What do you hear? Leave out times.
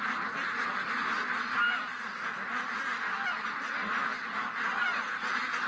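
A large flock of domestic ducks, mostly white Pekins, quacking continuously in a dense, steady chorus of many overlapping calls.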